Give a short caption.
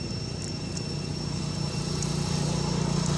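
Insects droning in two steady high tones.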